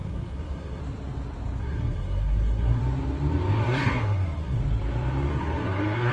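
Dresden low-floor tram standing at a stop, its on-board electrical equipment humming over a low rumble, with pitch glides wavering in the hum. There is a louder rushing swell about three and a half seconds in and another near the end.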